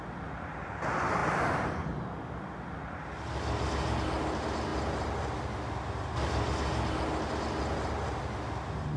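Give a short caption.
Road traffic passing close by.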